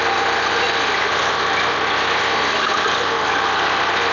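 Tractor engine running steadily under load, pulling a two-disc hydraulic disc plough through the soil.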